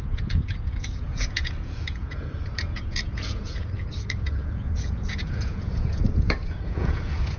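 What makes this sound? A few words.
aerosol spray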